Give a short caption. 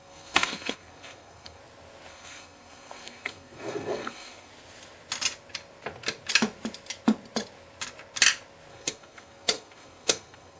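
Tongue-and-groove pliers clicking and clacking against a toilet's closet-bolt nut as it is loosened at the base of the toilet.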